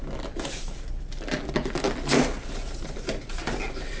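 A small cardboard shipping box being opened by hand: irregular rustling and scraping of cardboard as the flaps are pulled apart, with one louder, sharper rip a little over two seconds in.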